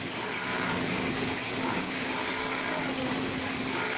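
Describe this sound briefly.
Yamato industrial flatlock sewing machine stitching in several short runs, about four, over a steady machine hum.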